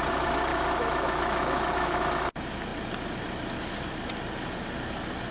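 A steady mechanical hum that cuts off abruptly a little under two and a half seconds in, followed by a quieter steady hum.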